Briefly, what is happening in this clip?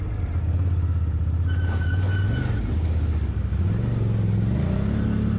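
Can-Am Outlander ATV engine revving up and down as the quad crawls through a water-filled mud hole, with water splashing around the wheels.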